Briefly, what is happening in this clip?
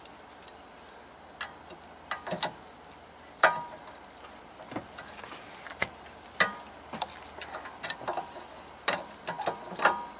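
Ratchet wrench with a 17 mm socket working a bolt on a 2017 Honda Civic's rear brake assembly: scattered metallic clicks and clinks of the tools, with two runs of rapid ratchet clicking.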